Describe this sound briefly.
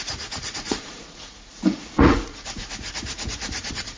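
A cloth rubbing quickly back and forth over a small cast brass pendant, polishing it with brass polish.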